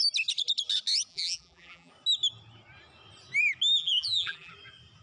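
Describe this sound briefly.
Oriental magpie-robin singing in repeated phrases of clear sliding whistles mixed with fast rattling trills, with short pauses between phrases.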